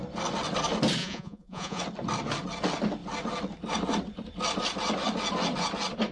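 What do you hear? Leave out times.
A rough rubbing, rasping noise made of quick, uneven strokes, with a few brief breaks.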